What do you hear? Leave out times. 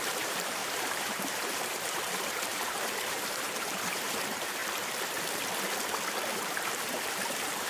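Shallow river water rushing and splashing over rocks in a small rapid: a steady, even rush of water.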